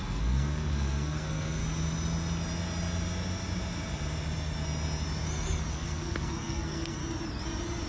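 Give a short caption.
Parrot Anafi quadcopter flying low, its motors and propellers giving a steady high-pitched whine that wavers slightly in pitch.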